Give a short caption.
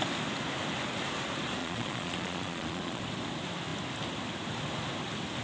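Steady rush of a fast-flowing muddy river, an even wash of water noise with no pauses.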